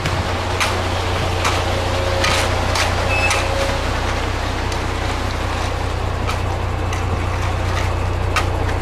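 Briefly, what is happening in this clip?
A truck's diesel engine idling steadily, most likely the concrete mixer truck standing by during the pour.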